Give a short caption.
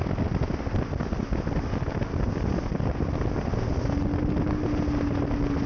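Bass boat running fast over choppy water: heavy wind buffeting on the microphone and the hull slapping the chop.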